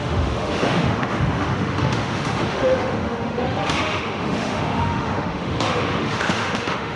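Ice hockey play in a large indoor rink: a steady rush of skate blades scraping the ice, with scattered sharp clacks of sticks and puck, the loudest about three and a half seconds in.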